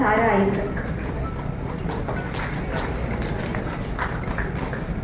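A voice says a word or two just after the start. After that come scattered sharp clicks and knocks of hard shoes stepping on a wooden stage floor.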